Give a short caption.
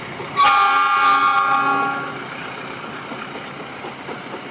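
GE CC206 diesel-electric locomotive approaching and passing at speed.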